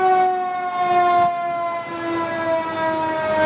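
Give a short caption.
Fire engine siren.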